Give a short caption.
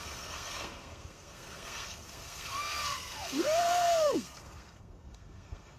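A geyser erupting.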